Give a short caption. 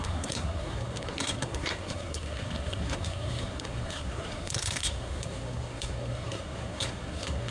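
Scattered small clicks and scrapes of a liquid-tight conduit fitting being unscrewed by hand from a pool pump motor.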